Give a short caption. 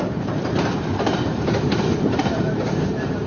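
Container flat wagons of a freight train rolling past: a steady rumble of steel wheels on the rails, with frequent clicks as the wheels cross the rail joints.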